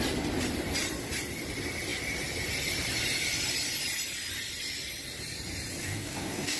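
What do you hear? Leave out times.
Double-stack container well cars of a freight train rolling past at close range, wheels rumbling on the rails with scattered clicks over joints and a high-pitched squeal.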